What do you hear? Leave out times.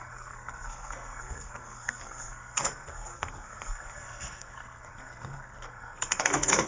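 OKI Microline 320 Turbo dot-matrix printer printing a line of text, along with typing on a PS/2 keyboard.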